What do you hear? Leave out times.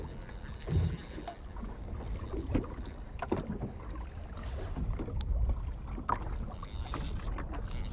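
Wind buffeting the microphone and water slapping against a small boat's hull, with occasional light knocks and clicks scattered through.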